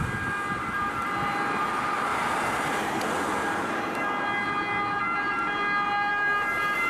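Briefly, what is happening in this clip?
Ambulance siren, a two-tone wail, growing louder as the ambulance approaches.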